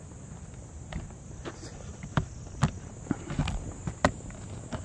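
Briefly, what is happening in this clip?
Steady high-pitched insect chorus from the forest, with irregular footsteps and small knocks as a hiker walks along a dry trail.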